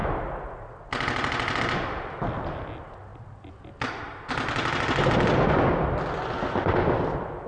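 Paintball markers firing in long, very fast rapid-fire bursts, several streams one after another, echoing in a large indoor hall.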